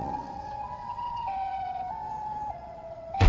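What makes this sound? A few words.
siren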